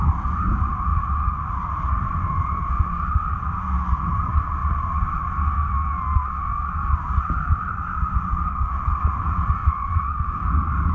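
Wind buffeting an action camera mounted on a kite's flying line at speed: a heavy low rumble under a steady, slightly wavering high whistle.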